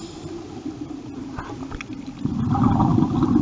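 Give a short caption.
Scuba diver breathing through a regulator underwater: a short high hiss on each inhale.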